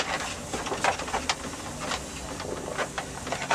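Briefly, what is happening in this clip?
Packed snow crackling and crunching under a slowly driving car and the wooden sledge towed behind it.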